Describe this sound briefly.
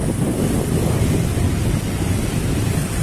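Steady noise of dense motor-scooter traffic heard from a moving scooter: small engines running under a low rumble.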